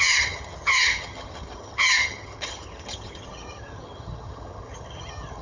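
A magpie giving three loud, harsh calls in quick succession, then two fainter ones. A short low thump follows a couple of seconds later.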